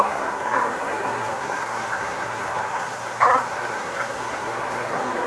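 A boar-hunting dog barking: three short barks, the last and loudest about three seconds in, over a steady background hiss.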